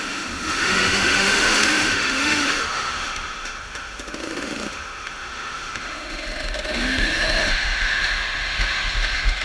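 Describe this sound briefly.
Dirt bike engine under way on a rough trail, revving up and down again and again as the throttle opens and closes.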